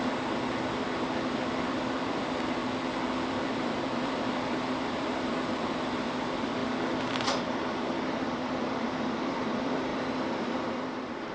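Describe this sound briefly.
TIG welding arc running steadily as silicon bronze filler rod is fed into a crack in cast iron, the part being heated so the bronze flows in: a steady electrical buzz with hiss.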